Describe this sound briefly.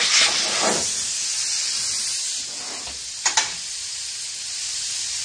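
Compressed air hissing from a small air blow gun in uneven blasts, blowing leaked hydraulic oil off a Hydro-Gear ZT-2800 transmission.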